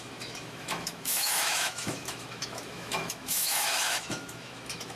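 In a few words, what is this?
forging press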